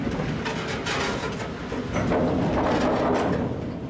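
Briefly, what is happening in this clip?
A train of 900 mm narrow-gauge KF40 steel hopper wagons rolling past at close range, the wheels clattering over the rail joints.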